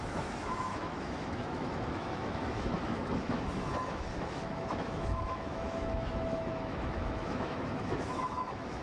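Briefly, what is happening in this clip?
InterCity Mark 3 passenger coaches rolling past close by, a steady rumble with the clickety-clack of wheels over rail joints.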